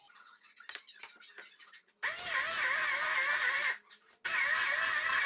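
Mallory stick blender grinding flaked coconut in its plastic beaker, run in two bursts of about a second and a half each, its whine wavering in pitch. A few light handling clicks and knocks come before the motor starts.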